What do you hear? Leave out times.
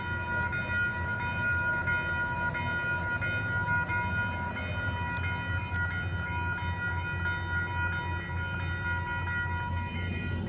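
Metro-North commuter train approaching.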